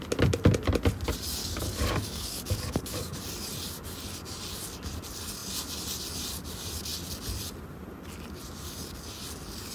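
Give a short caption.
A red Scotch-Brite abrasive pad scrubbing a piston crown wet with penetrating spray, rubbing off the carbon deposits. It starts as light, uneven rubbing with a short pause.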